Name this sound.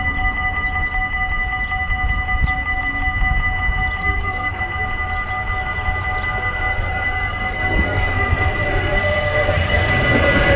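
train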